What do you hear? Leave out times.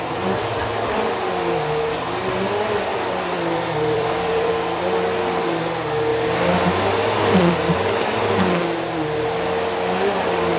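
Bissell Helix upright vacuum running steadily with a high motor whine as it is pushed over carpet, sucking up a pile of small clips.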